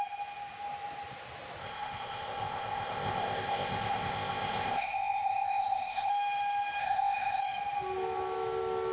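Steam locomotive whistle blowing a long, steady, shrill blast, then a loud rush of steam hiss lasting several seconds, then a second long blast. Near the end a lower, several-note horn chord sounds. The whistling is the departure signal.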